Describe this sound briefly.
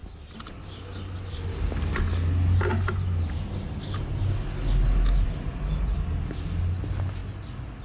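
Low rumble of wind on the microphone during a bicycle ride.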